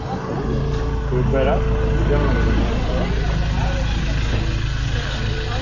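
A vehicle engine idling with a steady low hum, under people's voices.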